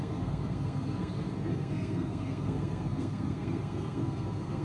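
Steady low rumble of distant city traffic, with no sudden sounds standing out.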